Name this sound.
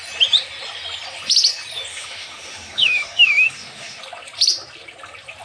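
songbird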